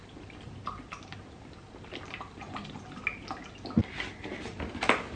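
Water swallowed in small gulps from a plastic bottle, with the liquid moving in the bottle, then scattered light taps and scrapes of a cardboard box being handled, sharpest a little before the end.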